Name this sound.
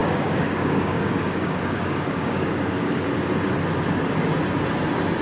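vehicle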